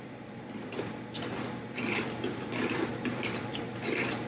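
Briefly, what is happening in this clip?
Crunching of crunchy mochi rice nuggets (puffed rice crackers) being chewed.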